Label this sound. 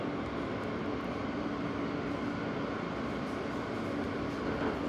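subway train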